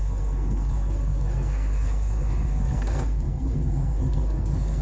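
Steady low drone of engine and tyre noise inside the cabin of a 2003 Chevrolet Celta driving on a rain-wet road, with one short click about three seconds in.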